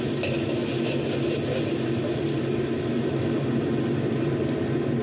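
A steady low hum with a hiss over it, under the stirring of a sauce in a wok. A metal spatula scrapes the wok and taps it lightly about half a second in and again near the middle.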